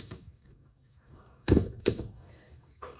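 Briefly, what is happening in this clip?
Metal tools and valve parts clinking and knocking on a Case 188D diesel cylinder head as a valve spring compressor is worked and springs, retainers and keepers are taken off and set down on a steel bench: a dozen or so sharp clicks at uneven intervals.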